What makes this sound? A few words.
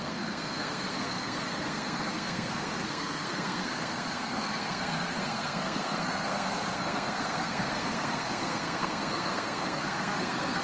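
river water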